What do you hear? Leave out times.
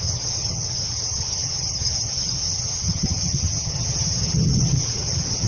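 Steady high-pitched insect chorus, with scattered faint low knocks and rustles.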